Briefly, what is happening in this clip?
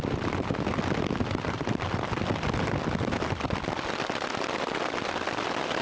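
Hail and heavy rain pelting a nylon tarp shelter, a loud, dense, unbroken patter of impacts.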